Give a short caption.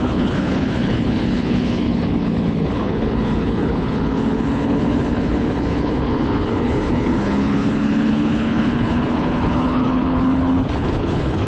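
Kawasaki Ninja 400 parallel-twin engine heard onboard at track speed under heavy wind rush.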